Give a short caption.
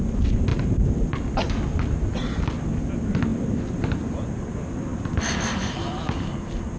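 Basketball bouncing and slapping on an outdoor asphalt court: scattered sharp thuds at uneven intervals, over a steady rumble of wind on the microphone.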